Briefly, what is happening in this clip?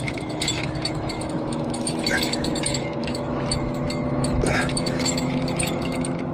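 Baitcasting reel cranked while fighting a hooked fish, with small clicks and rattles from the reel over a steady low hum.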